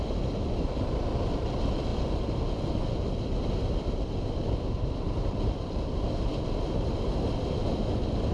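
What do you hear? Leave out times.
Steady wind rush buffeting the microphone on a moving 2006 Suzuki DR650SE, with the bike's single-cylinder engine running underneath at a constant cruise.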